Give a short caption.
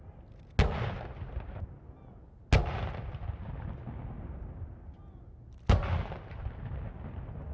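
Ceremonial cannon salute: three cannon shots.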